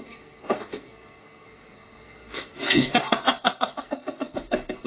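A man laughing hard, a rapid run of 'ha-ha' pulses starting about three seconds in, after a few quieter seconds with a couple of brief sounds.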